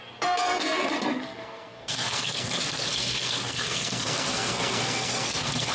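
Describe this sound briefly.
Tap water running steadily into a stainless-steel sink while a knife trims offal under the stream, with a few sharp knocks of metal and meat against the sink.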